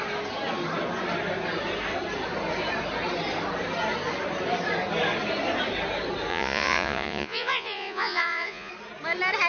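Many people chattering at once in a large hall, with no single voice standing out. About seven seconds in, the babble cuts off and a few closer, clearer voices take over.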